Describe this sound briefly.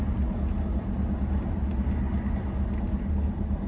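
Cabin sound of a Plaxton Elite I coach on a Volvo B11RT chassis cruising at steady motorway speed: the even low drone of its rear-mounted straight-six diesel, with tyre and road noise over it.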